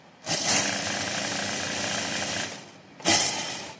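Juki industrial flatbed sewing machine running at speed as a seam is stitched through the waistcoat lining: one steady run of about two seconds, then a shorter burst near the end.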